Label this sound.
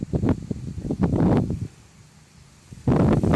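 rustling plants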